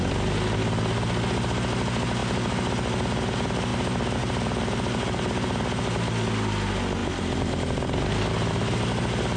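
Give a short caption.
Tecumseh 5 hp engine on a Craftsman single-stage snowblower being cranked by its electric starter in two short bursts.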